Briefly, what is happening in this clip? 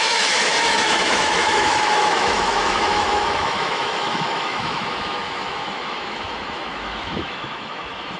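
Class 390 Pendolino electric train passing.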